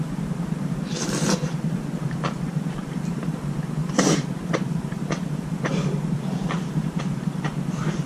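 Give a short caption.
Close-up eating sounds from a bowl of malatang noodle soup: many small wet clicks and smacks of chewing, with three short, louder breathy slurps or sniffs spread through. A steady low hum runs underneath.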